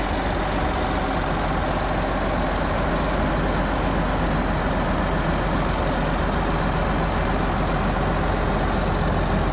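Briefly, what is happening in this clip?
A tractor's diesel engine running steadily, with no change in speed.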